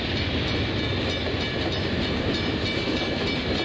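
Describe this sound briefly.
Amtrak Superliner passenger cars rolling past over a grade crossing, with a steady rumble of wheels on rail.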